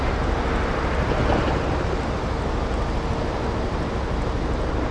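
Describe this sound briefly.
Traffic noise at a stop in city traffic.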